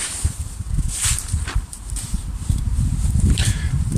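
Footsteps on grass and light rustling and clicks from handling the tent's fabric and guy line, over an uneven low rumble.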